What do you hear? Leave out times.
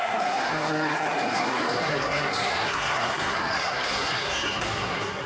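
A basketball bouncing on a hardwood gym floor during play, with sneakers squeaking and players' voices, echoing in a large hall.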